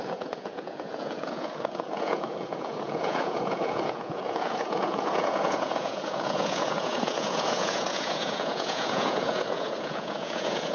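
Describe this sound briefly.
Skateboard wheels rolling over stone paving slabs: a steady, continuous rolling rumble.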